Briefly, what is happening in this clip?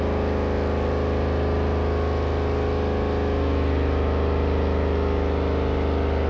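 Heavily loaded diesel engine of a pulling tractor running hard while dragging a weight sled down the track. The engine note is loud and steady, and its pitch sinks slowly as the engine labours against the load.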